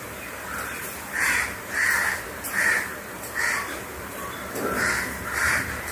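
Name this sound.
bird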